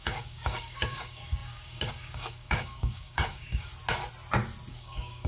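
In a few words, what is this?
spatula stirring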